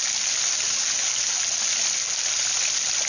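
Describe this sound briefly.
Pond fountain's spray falling back onto the water: steady splashing with a high hiss.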